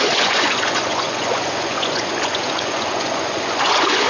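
Steady rush of flowing water, as from a stream or runoff after heavy rain, with a brief louder splash about half a second in.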